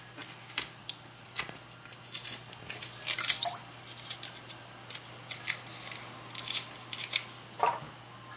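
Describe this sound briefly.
Bananas being peeled by hand in a metal basin of water: irregular splashes, drips and sloshing with sharp clicks and knocks against the basin.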